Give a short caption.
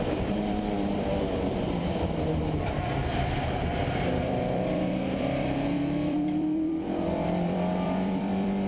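Race car engine heard from inside its stripped, caged cabin while lapping.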